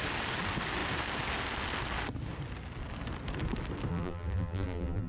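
Aerial fireworks heard from a distance. A dense rushing noise cuts off sharply about two seconds in, followed by low rumbling booms with several sharp cracks of bursting shells.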